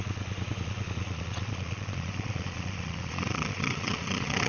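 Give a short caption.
ATV engine idling close by with a steady low rumble.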